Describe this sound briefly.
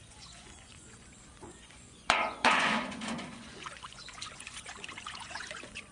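Water sloshing and splashing as chopped raw pork is washed by hand in a steel bowl.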